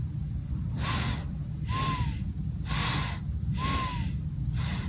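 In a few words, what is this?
breathing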